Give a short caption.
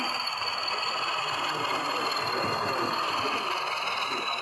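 Model diesel locomotive sound, a diesel engine running.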